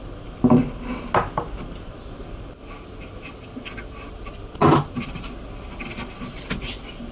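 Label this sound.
circular saw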